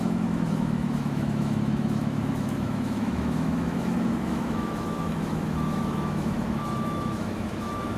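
A steady, low motor hum, joined about four and a half seconds in by a vehicle reversing alarm beeping about once a second.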